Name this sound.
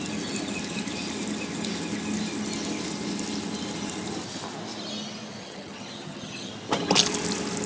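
kayak pump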